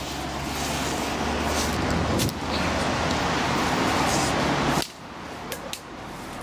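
Motor vehicle traffic passing: a steady low engine hum under tyre and road noise, building for about five seconds and then cutting off abruptly. A few sharp clicks run through it.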